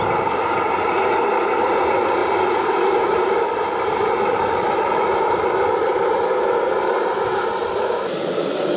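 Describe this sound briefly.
An RC Panzer III tank model driving over rough ground: a steady mechanical run of its drive motors and clattering tracks, mixed with an engine-like rumble.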